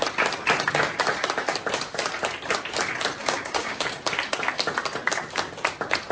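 A small audience applauding: many hands clapping at once in a dense, irregular patter that starts abruptly.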